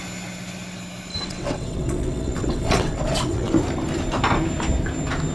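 Several knocks and clunks from a yacht's cockpit locker lid and gear being handled, over a low steady rumble.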